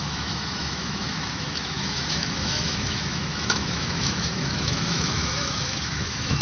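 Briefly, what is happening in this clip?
Steady low rumble of a passenger train running along the track as it moves away.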